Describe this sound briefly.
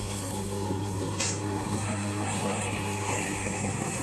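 A steady low motor hum.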